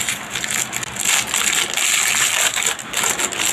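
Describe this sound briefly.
Clear plastic wrap crinkling and crackling as it is pulled off a rolled PU mouse pad.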